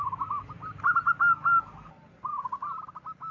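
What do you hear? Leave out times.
Zebra dove (perkutut) cooing: phrase after phrase of rapid, short, bubbling coos, some phrases loud and others quieter, with a few brief pauses between them.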